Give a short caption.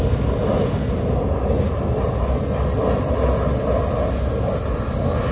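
Small electric radio-controlled boat running far out on the water: a faint, steady drone under a low, even rumble.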